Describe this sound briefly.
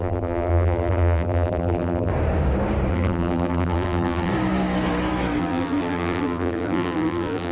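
Dirt late model race cars' V8 engines racing past on a dirt oval.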